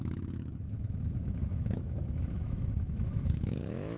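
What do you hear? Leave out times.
Several motorcycle engines running together with a low rumble.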